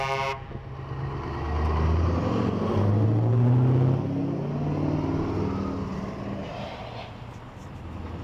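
A short truck horn blast near the start, then a Scania V8 truck's engine pulling past close by: its note climbs and grows loud, then drops in pitch and fades as it moves off.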